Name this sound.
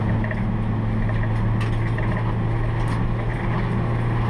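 race car engine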